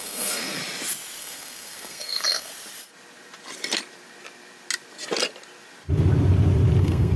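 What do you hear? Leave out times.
A few sharp clicks and knocks from work at the car's front wheel.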